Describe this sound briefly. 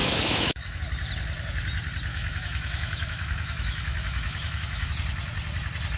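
Loud rush of water pouring from a pump's discharge pipe, with the pump engine running underneath.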